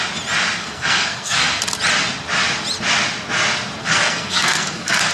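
Steam locomotive working along the line, its exhaust chuffing in a steady rhythm of about two beats a second.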